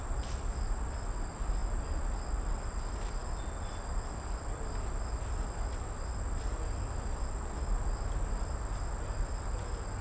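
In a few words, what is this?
insects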